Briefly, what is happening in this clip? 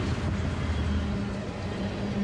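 Diesel-led freight train passing.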